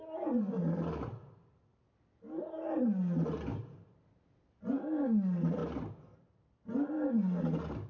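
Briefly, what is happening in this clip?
A lioness roaring.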